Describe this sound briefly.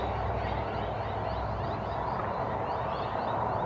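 A bird calling repeatedly.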